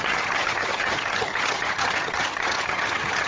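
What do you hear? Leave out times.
Audience applauding.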